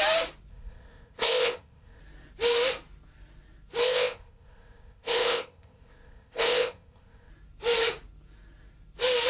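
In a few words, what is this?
breathing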